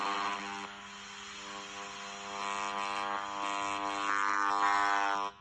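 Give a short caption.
A smartphone speaker playing back a recording jammed by an AJS-333 ultrasonic audio jammer.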